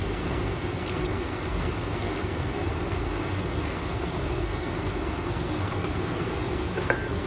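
A steady low mechanical rumble and hum. Over it come a few faint light clicks as a century egg's shell is tapped and cracked.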